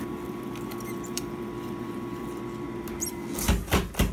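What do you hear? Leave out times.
Power hammer blows driving handled texturing tools into a red-hot steel plate, over a steady hum.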